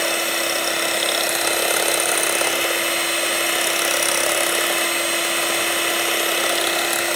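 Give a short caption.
Inalsa electric hand mixer running steadily with a constant motor hum, its twin beaters whipping instant coffee, sugar and hot water in a bowl toward a fluffy Dalgona foam.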